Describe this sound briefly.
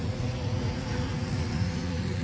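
Motocross motorcycle engines running around a dirt track, heard at a distance as a continuous drone whose pitch wavers up and down as the riders work the throttle.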